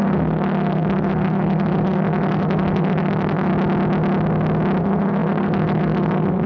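DJI Phantom quadcopter's electric motors and propellers humming steadily in flight, heard from a camera mounted on the drone, with a fluttering rush of air.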